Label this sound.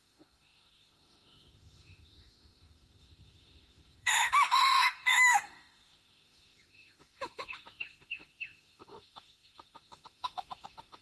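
rooster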